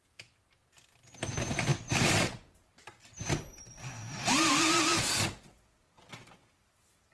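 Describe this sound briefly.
Cordless drill driving a TNT Tooling WSX wire stripper as Romex wire is stripped of its insulation.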